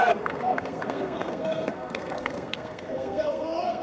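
Footballers' shouts and calls echoing around an empty stadium, opening with a loud cry as a goal is celebrated. There are a few short knocks among the voices.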